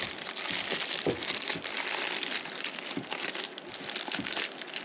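Clear plastic wrapping crinkling and crackling irregularly as it is pulled off by hand, with a few soft handling clicks.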